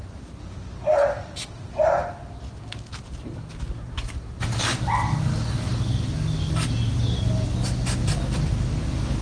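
A dog gives two short yelps about one and two seconds in while its head wound is being treated. Later come a few brief hisses from the aerosol wound spray held against its head.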